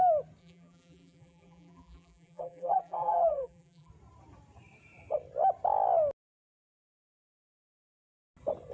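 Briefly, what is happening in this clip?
Spotted dove cooing in repeated phrases of short rising-and-falling coo notes, about six phrases with brief silent gaps between them.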